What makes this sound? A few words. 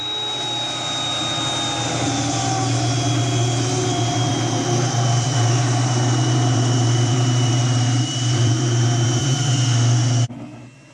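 circular saw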